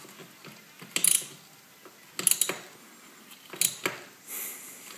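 Socket ratchet clicking in three short bursts, about a second and a half apart, as battery terminal nuts are tightened down.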